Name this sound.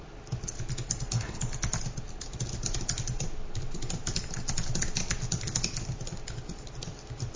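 computer keyboard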